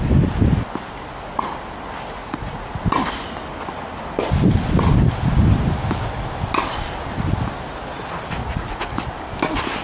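Tennis ball struck by rackets and bouncing on a grass court during a rally: sharp, single pops every second or two. Between them come bursts of low rumble from wind on the microphone.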